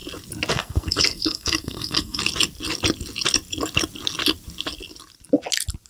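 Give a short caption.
Close-miked ASMR biting and chewing of a double cheeseburger, with soft bun and cheese giving dense wet mouth sounds.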